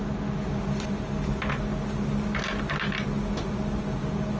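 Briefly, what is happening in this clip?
Light clicks and small clatter of electrolytic capacitors being picked up and set down on a workbench.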